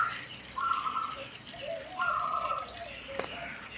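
Water trickling and dripping in a saltwater reef aquarium, in short uneven spells, with one sharp click near the end.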